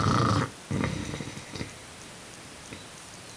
Sound effects > Human sounds and actions
Heavy snoring
An adult (62) snoring heavily with plenty of mucus and a short apnea moment between 0´52" and 1´03". Snores are heavy most of the time but breathing begins to improve from 2´32" until the end.